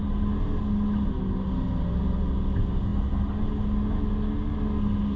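Excavator's diesel engine running steadily with a constant low hum, working as the bucket is drawn across the fill once more to smooth it.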